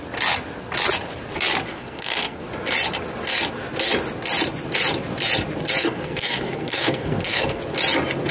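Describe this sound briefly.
Hand ratchet backing out the top brake caliper bolt: a few scattered clicks.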